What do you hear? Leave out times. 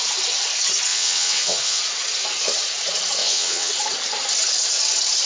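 Kitchen tap running a steady stream of cold water into the sink over packaged chicken thighs to loosen them.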